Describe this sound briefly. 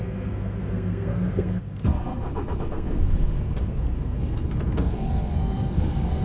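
Truck diesel engine idling steadily under faint voices.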